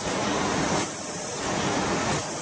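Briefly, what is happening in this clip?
A320 automatic flat screen printing machine running.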